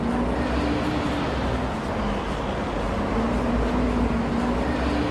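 City street ambience: steady traffic rumble with a low wavering hum.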